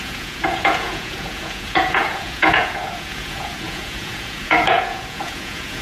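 Wooden spoon stirring diced sweet potatoes in a skillet of hot olive oil. A steady frying sizzle runs under sharp knocks of the spoon against the pan, which come mostly in quick pairs every second or two.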